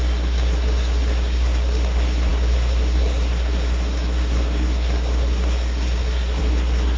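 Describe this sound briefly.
Steady electrical mains hum with a constant hiss, picked up by the nest-box camera's microphone; no other sound stands out.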